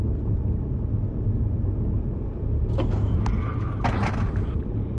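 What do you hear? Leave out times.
Steady low rumble of a pickup truck driving across a lawn, heard through a security camera's microphone.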